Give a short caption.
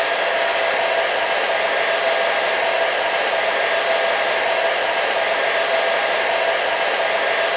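Hair dryer running with a steady rush of air and a constant whine.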